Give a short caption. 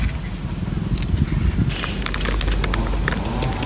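Flour poured from a crinkling plastic bag into a wooden bowl.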